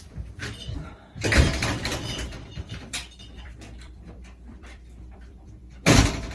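A door being opened about a second in and shut sharply near the end, with a brief high squeak just before the opening.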